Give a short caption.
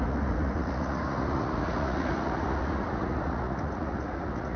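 Outdoor city ambience by a river: a steady rumble of traffic with indistinct voices mixed in.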